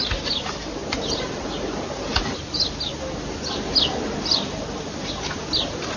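Small birds chirping: short, high chirps that fall in pitch, repeated about every half second, with one soft click about two and a half seconds in.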